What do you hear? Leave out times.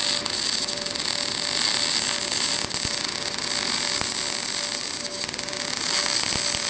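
MAG welding arc on a pipe, welded vertical-up, crackling and hissing steadily throughout.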